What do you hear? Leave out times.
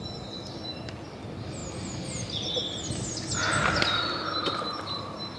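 Small birds chirping and singing over steady outdoor background noise.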